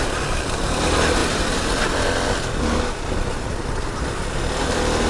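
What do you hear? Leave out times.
Suzuki V-Strom SX 250's single-cylinder engine running under load as the bike rides a rough dirt trail, with a steady rumble throughout.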